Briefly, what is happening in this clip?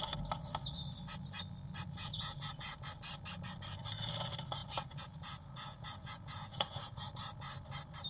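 Great tit inside a wooden nest box, tapping and scratching at the wood with its bill and feet.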